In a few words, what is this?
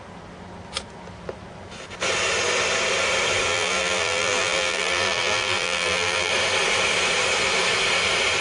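radio static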